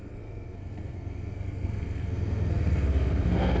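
Riding noise from a 2008 Kawasaki Ninja 250R motorcycle, its engine running with wind rushing over the microphone, a low rumble that grows steadily louder over the last three seconds.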